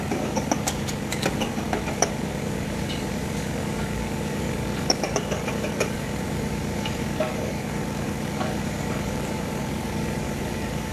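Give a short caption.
A machine runs with a steady hum throughout.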